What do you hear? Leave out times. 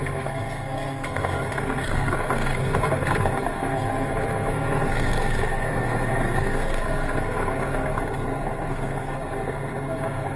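Tank's diesel engine running close under the camera, a loud, heavy low drone.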